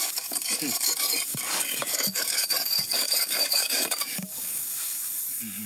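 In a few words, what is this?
scraping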